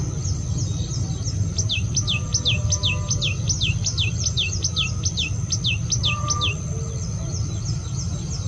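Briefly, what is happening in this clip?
Small songbird calling.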